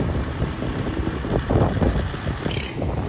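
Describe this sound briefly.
Riding on a motorcycle through street traffic.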